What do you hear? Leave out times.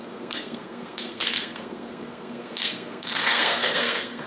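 Athletic tape being pulled off the roll and torn, with strips pressed onto the sole of a bare foot.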